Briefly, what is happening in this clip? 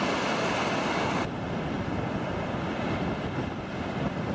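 Ocean surf breaking and washing up a shallow beach, mixed with wind buffeting the microphone as a steady rushing noise.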